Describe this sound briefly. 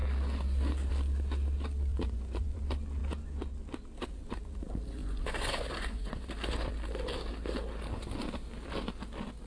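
Close-miked biting and chewing of soft, powdery ice: dense, irregular crunching and crackling from one bite after another, under a steady low hum.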